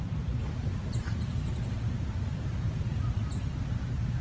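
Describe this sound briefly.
Outdoor park ambience under a steady low rumble.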